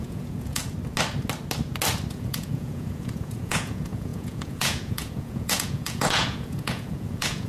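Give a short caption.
Wood fire in a fireplace crackling.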